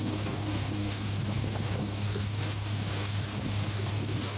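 Motorboat engine running at a steady pitch, under a rush of wind and water.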